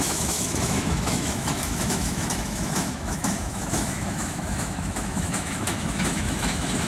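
Steady engine-like running of a spinning caterpillar fairground ride's machinery as the ride turns.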